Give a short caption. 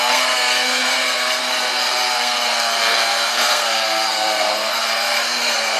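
Chainsaw engine running at steady high revs, its pitch wavering slightly.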